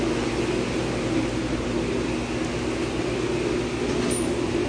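A steady mechanical hum with an even drone, unchanging throughout, and a faint click about four seconds in.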